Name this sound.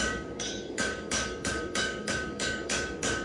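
hammer on anvil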